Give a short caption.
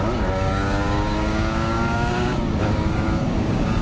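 Motorcycle engine under way.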